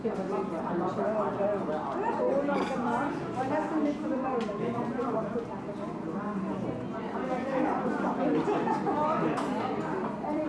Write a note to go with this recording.
Street sounds with a guitarist busker then into a busy cafe for lunch. The coffee machine is in front and people at tables all around mostly on the left. There is some gentle low cut applied due to noisy fans. MixPre 6 II with two Sennheiser MKH 8020s